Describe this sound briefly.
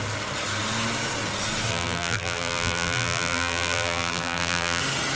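Toyota Land Cruiser's engine running at steady revs.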